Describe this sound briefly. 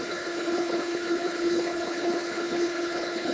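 A steady, even hum of several fixed tones over a hiss, like a small motor running.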